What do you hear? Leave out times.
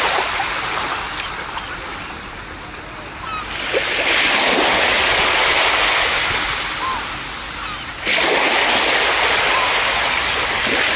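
Surf on a beach.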